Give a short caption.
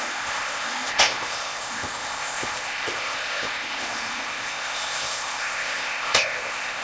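Chopped leafy greens sizzling in a black pan over a wood fire while a wooden ladle stirs them, a steady frying hiss. Three sharp clicks stand out.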